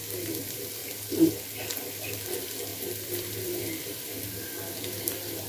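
Onion and tomato masala sizzling faintly in an aluminium pan over a low flame, under a steady low hum, with one brief soft sound about one and a half seconds in.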